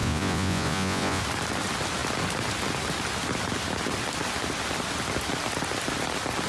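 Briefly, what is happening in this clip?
Steady heavy rain falling, a dense hiss of countless drops pattering.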